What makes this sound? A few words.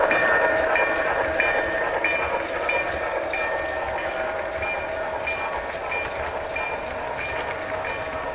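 model train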